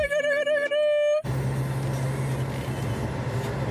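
A brief wavering note, then about one and a half seconds in an abrupt cut to the steady road noise of a car driving, a constant low hum under the tyre roar.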